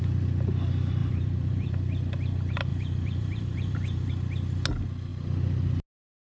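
A steady low engine drone runs throughout, with a bird's quick series of short rising chirps over it and two sharp clicks, about two and a half and four and a half seconds in. The sound cuts off suddenly about five and a half seconds in.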